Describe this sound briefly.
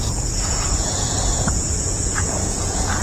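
Steady high-pitched drone of an insect chorus.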